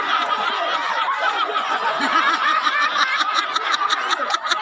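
Crowd of spectators laughing, shouting and chattering over one another, loud and unbroken.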